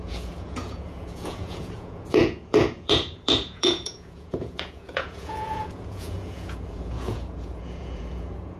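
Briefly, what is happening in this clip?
Workshop handling of metal tools and scooter motor parts.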